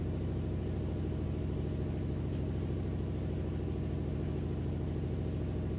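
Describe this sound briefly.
GE GTW720BSN0WS top-load HE washing machine running steadily in its final spin, a constant motor hum with a fixed set of pitches that never changes.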